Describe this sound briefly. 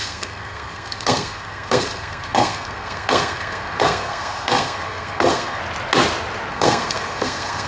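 Gränsfors Bruks Hunter's Axe chopping into a hard log.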